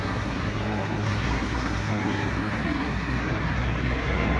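Steady outdoor street noise: an even low rumble and hiss, like distant road traffic, with no separate events standing out.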